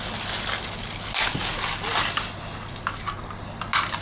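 Handling noise from a USB mouse cable being unwound: one sharp click about one and a half seconds in, then a few lighter clicks.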